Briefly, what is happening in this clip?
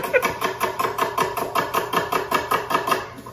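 Knife rapidly chopping onions on a board.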